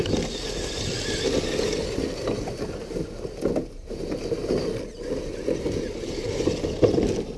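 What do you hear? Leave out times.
Redcat Gen8 RC crawler truck driving through dry leaf litter and dead branches.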